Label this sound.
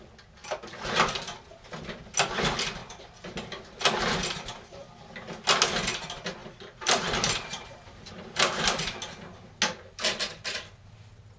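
lawn mower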